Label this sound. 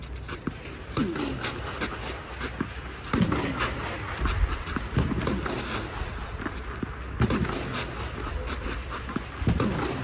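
tennis racket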